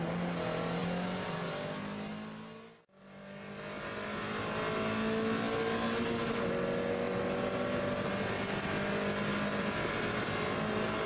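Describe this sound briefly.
MGF race car's four-cylinder engine heard from inside the cockpit, running hard.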